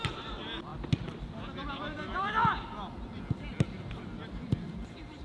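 Footballs being kicked hard on a grass training pitch: five sharp thuds spread over a few seconds, about a second apart. A player's shout comes about halfway through.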